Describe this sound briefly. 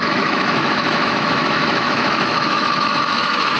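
LG three-phase washing machine motor, fed by a variable-frequency drive, running steadily at speed as it drives a bank of small generators. It makes a continuous mechanical whirr with a steady high whine.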